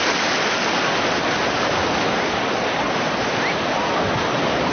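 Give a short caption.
Small sea waves washing and splashing in shallow water at the shoreline: a steady rush that swells louder a few times.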